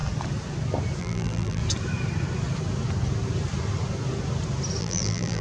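Steady low rumble of outdoor background noise, with a faint click about one and a half seconds in and a few brief high chirps near the end.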